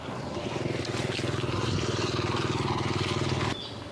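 A small engine running with a fast, even pulse, growing louder over about three seconds, then cutting off abruptly near the end.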